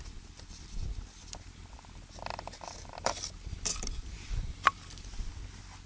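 Low steady rumble of wind on the microphone, with scattered clicks and rustles from handling the foam model plane. The sharpest single click comes about five seconds in.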